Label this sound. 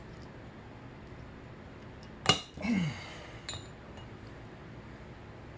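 metal tool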